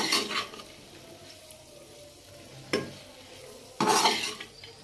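A metal slotted spoon stirring and scraping chopped apple pieces around a kadhai: a scrape at the start, a sharp click about three seconds in, and another scrape about four seconds in, with faint sizzling of the frying pieces in between.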